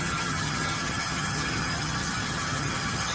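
Water running steadily from a tap as a head is wetted for shaving, an even hiss.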